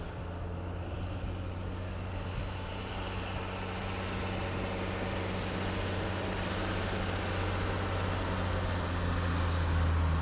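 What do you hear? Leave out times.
Fendt Favorit 818 tractor engine running steadily as the tractor drives off with the emptied loader wagon.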